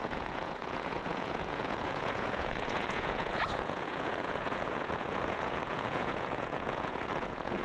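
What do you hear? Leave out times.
Heavy rain falling steadily.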